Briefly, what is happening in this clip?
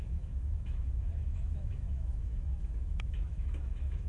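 Outdoor ambience at a baseball game.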